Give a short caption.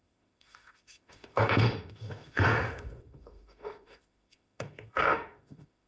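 A plastic cartridge tray loaded with .380 rounds and its cardboard ammunition box being handled on a wooden table. Irregular knocks and clacks, with sliding and scuffing between them as the tray goes into the box.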